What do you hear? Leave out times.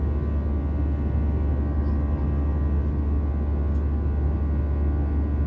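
Airbus A320 in flight, heard inside the cabin beside the wing: the steady drone of its jet engines and the rushing airflow, with a strong low hum underneath and faint steady tones.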